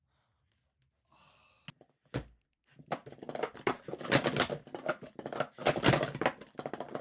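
Clear KSSA plastic sport-stacking cups clattering in a fast, continuous run of clicks and clacks as a timed speed-stacking attempt is built up and taken down on a mat, starting about three seconds in. A single low thud comes just before the stacking begins.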